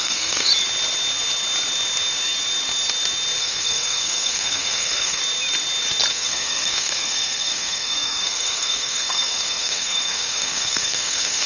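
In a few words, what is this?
power tool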